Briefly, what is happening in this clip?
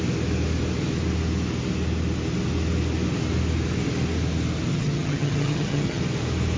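Single-engine light airplane's engine and propeller droning steadily, heard from inside the cabin, with a slow, even throb in the low hum.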